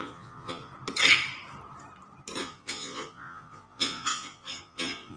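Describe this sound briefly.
A metal spoon scraping and knocking against a stone mortar while a wet chilli paste is stirred.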